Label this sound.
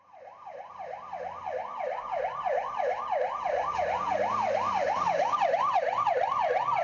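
siren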